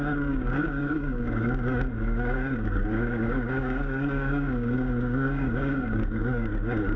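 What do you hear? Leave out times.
Enduro dirt bike engine running on the trail, held at fairly steady revs that rise and fall a little with the throttle.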